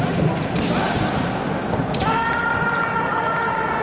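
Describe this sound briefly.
Bamboo shinai strike and crack in three sharp knocks during a kendo bout.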